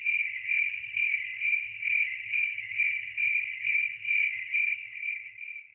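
A cricket chirping steadily, about two chirps a second, fading out near the end.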